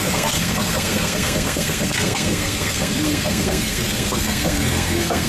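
Water splashing and dripping as a landing net is scooped through the pond and lifted with a hooked catfish, with a few short sharp knocks against the net frame or rail. A low steady hum runs underneath.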